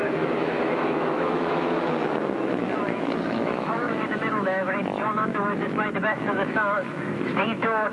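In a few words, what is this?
motorcycle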